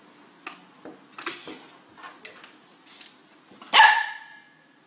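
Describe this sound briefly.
Corgi puppy climbing wooden stairs, its paws and claws making faint scattered taps on the treads.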